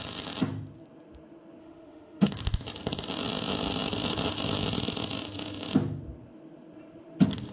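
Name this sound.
MIG welder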